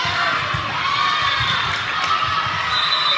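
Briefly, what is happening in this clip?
Gym ambience during an indoor volleyball match: spectators chattering and a ball bouncing on the hardwood floor in repeated thumps.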